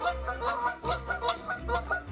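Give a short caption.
A flock of Canada geese honking, many short calls overlapping in a rapid, continuous chorus.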